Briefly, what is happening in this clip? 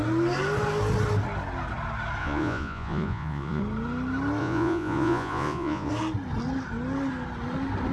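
A drift car's engine revving up and down again and again, its pitch swooping many times, while the tyres squeal through long slides.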